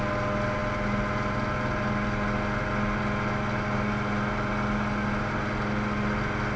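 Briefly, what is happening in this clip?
Mosquito ultralight helicopter's engine and rotor running steadily, heard from inside the cockpit.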